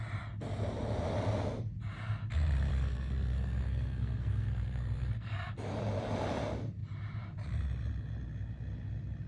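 Caracal hissing with its mouth open, in several long, breathy hisses, the longest lasting over a second: a defensive warning.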